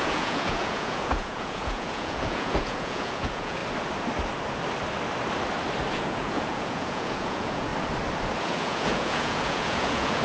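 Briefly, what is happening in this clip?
Whitewater rapids of a creek rushing close around a kayak, a steady loud churn that grows a little louder as the water gets rougher, with a few brief louder splashes.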